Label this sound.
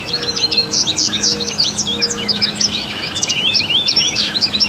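songbird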